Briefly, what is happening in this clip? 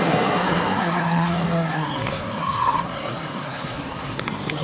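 CCC LET2 garbage truck with a Heil Rapid Rail side-loader body, its engine running steadily.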